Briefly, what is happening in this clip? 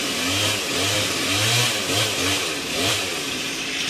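Two-stroke chainsaw cutting high in a tree.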